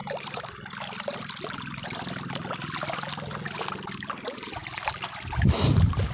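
Shallow seawater lapping and trickling at the water's edge, with a faint steady low hum beneath. About five and a half seconds in, loud low rumbling handling noise on the microphone begins as a hand comes close to it.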